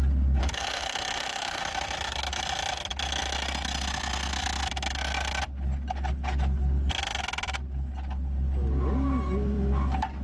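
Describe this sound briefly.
Hydraulic rock hammer on a mini excavator pounding hard rock, with the excavator's engine running underneath.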